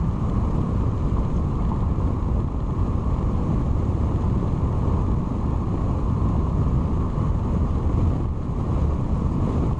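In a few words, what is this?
car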